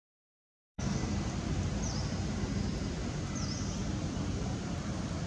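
Outdoor ambience that starts suddenly about a second in: a steady rumbling noise, heaviest in the low range, with a short high chirp repeated about every second and a half.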